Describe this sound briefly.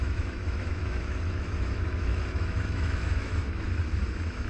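Dirt bike engine running under way on a gravel road, its pitch rising and falling with the throttle, with heavy wind buffeting on the microphone.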